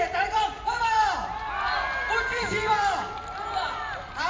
Ketagalan Boulevard, Taipei City - anti-nuclear protesters
anti-nuclear protesters, spech, Sony PCM D50 + Soundman OKM II